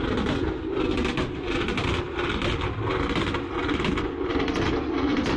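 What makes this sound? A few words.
car engine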